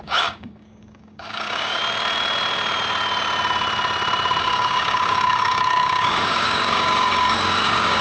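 Electric power tool motor running under load for about seven seconds, a steady whine that sags a little in pitch and then picks up again, starting and stopping abruptly.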